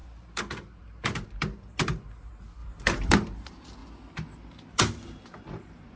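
A string of irregular sharp knocks and clicks, about fifteen in all, spaced unevenly, with the loudest a little past the middle.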